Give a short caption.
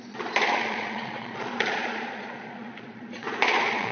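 Squash ball struck hard during a rally.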